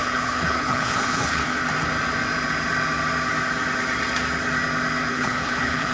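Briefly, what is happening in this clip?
Vacuum cream mixer's electric motors running steadily, a constant mechanical hum with a high whine over it.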